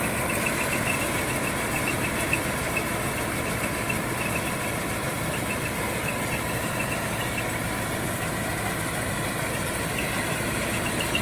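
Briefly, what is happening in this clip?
Mahindra Arjun Novo 605 DI tractor's diesel engine driving a Balkar combine harvester, running steadily under load as it works through a rice paddy.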